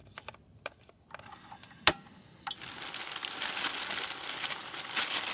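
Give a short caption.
A few light clicks and one sharper knock.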